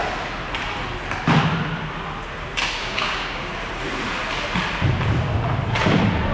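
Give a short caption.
Ice hockey game sounds echoing in an indoor rink: voices and calls from the stands and bench.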